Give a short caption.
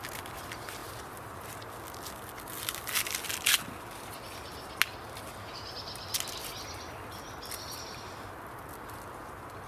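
Miniature sweet corn being husked by hand.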